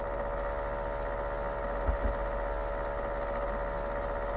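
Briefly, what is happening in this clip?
A steady electrical hum made of several fixed pitches.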